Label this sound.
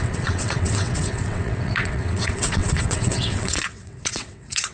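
nutcracker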